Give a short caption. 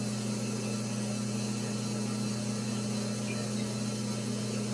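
Steady, unchanging electrical hum with a faint hiss underneath: room tone with no other sound.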